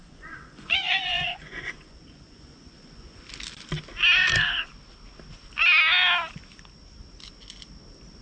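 Stray domestic cat meowing as it approaches: three clear meows, about half a second in, about four seconds in and the loudest about five and a half seconds in, with a couple of short, softer calls between.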